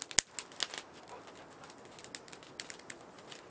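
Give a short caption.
Wood fire crackling, with frequent irregular sharp pops and snaps, a few much louder than the rest: a sparky fire.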